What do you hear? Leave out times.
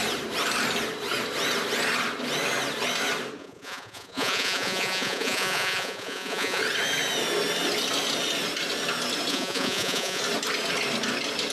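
Cordless drill cutting a hole through a sheet-metal firewall.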